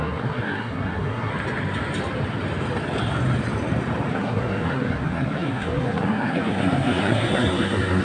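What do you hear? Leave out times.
Road traffic on a busy city street.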